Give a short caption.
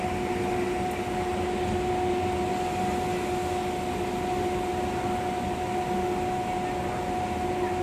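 Monorail train running at a steady speed: a constant mechanical hum with a steady two-tone drone over a rushing noise.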